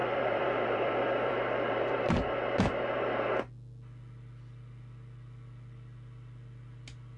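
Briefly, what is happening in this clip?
CB radio speaker putting out four bursts of static hiss.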